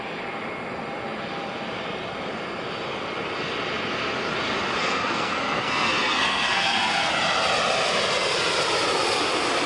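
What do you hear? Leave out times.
Airbus A320neo with Pratt & Whitney PW1100G geared turbofan engines on landing approach, its engine noise growing steadily louder as it nears and passes close overhead, with whining tones sliding down in pitch as it goes by.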